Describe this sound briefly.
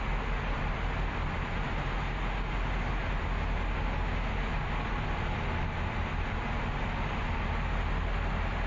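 Steady low drone of a passenger ferry underway, the ship's engines humming under an even rushing noise of wind and water.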